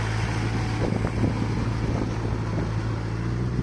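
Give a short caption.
Kubota MU4501 tractor's four-cylinder diesel engine running steadily while hauling cage wheels and a leveller through flooded paddy mud.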